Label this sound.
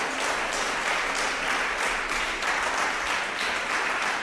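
audience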